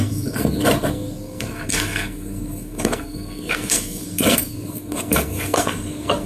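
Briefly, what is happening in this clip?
Hands handling wool yarn and pearl beads on a cloth-covered surface: scattered light taps and rustles at irregular intervals, over a faint steady hum.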